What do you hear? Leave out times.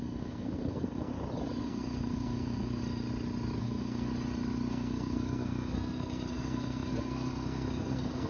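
Old Honda four-wheel-drive ATV's single-cylinder four-stroke engine running at a steady speed while riding.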